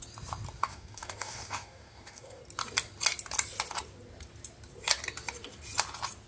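A steel spoon scraping and clinking against the inside of a stainless-steel mixer-grinder jar while scooping out thick green chilli and garlic paste: a run of irregular clicks and short scrapes.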